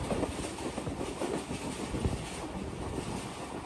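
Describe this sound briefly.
Diesel-hauled passenger train running along the track, heard from aboard: a steady rumble and rush of air, with the wheels clicking over rail joints and a steady low hum underneath.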